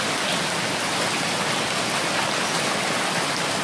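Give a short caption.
Steady rain falling, an even unbroken hiss with a few faint drips standing out.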